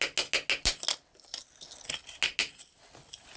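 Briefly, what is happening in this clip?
A hand hammer striking a hot 12-gauge sheet-iron skillet on an anvil as the pan's sides and rim are forged into shape.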